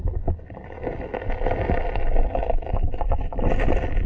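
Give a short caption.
River water heard underwater through an action camera's waterproof housing.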